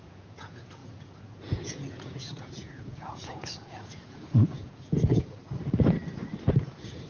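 Hushed, whispered conversation between a few people close by, starting about one and a half seconds in, with several louder murmured words in the second half.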